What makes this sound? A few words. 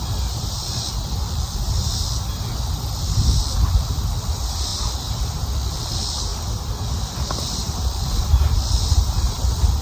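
insects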